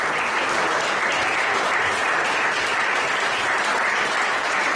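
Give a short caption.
A roomful of people applauding steadily.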